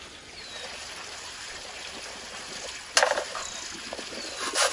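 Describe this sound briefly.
Kitchen food-preparation sounds: faint handling noise broken by scattered clicks and knocks of utensils.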